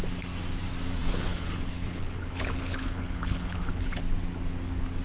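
Boat's electric trolling motor humming steadily, with scattered light clicks over it.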